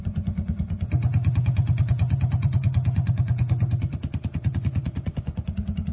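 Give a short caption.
Royal Enfield Meteor 350's single-cylinder engine idling with the exhaust bend pipe removed, the open header stub giving a loud, even beat.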